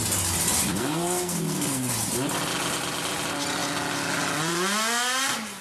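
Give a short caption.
Drag-racing cars running at full throttle, engine pitch climbing through the gears and dropping at each shift, repeated several times.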